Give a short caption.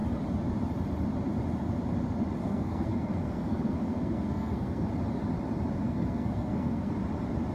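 Steady low rumble of an idling vehicle engine, unchanging throughout.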